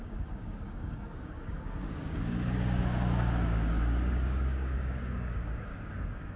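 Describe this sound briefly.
A car passing by.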